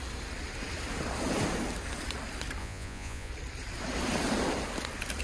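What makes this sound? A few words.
ocean waves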